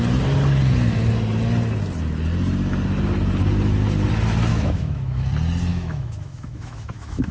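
Toyota Land Cruiser Prado engine revving up and down under load as the SUV climbs a steep, rutted dirt slope. The engine note drops away about six seconds in, and there is a single sharp knock shortly before the end.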